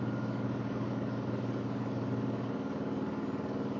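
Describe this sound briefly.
LG Prime 8.5 kg front-loading washing machine spinning its drum with a steady motor hum. The load of jeans and coloured clothes is badly unbalanced, so the spin holds short of its 1200 rpm target.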